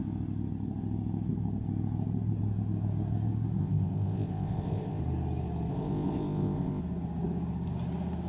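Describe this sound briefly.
A 4x4's engine running under load as it wades through deep water, its revs rising and falling a few times. It keeps running though the vehicle is in water nearly up to its body.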